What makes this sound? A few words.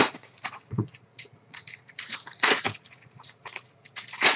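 foil wrapper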